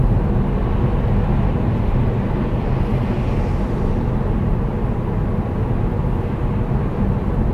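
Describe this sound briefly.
Steady in-cabin drone of a 2008 Saab 9-5 2.3t cruising at about 77 km/h: tyre and road noise mixed with the hum of its turbocharged four-cylinder engine, heard through the dash cam's microphone inside the car.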